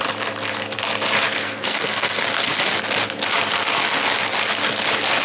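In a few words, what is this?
plastic packaging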